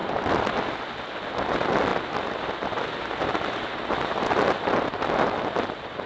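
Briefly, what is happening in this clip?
Wind rushing over the camera microphone on a moving motorcycle, mixed with road noise, rising and falling in strength.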